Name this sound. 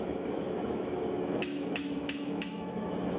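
metal strikes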